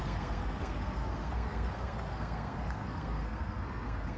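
Street traffic noise: a steady hum and rumble of passing cars.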